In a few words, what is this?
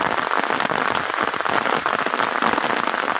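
rain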